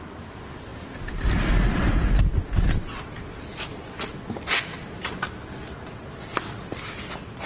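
Handling noises while a wheel is being fitted: a low rumble lasting about two seconds, then scattered light clicks and scrapes.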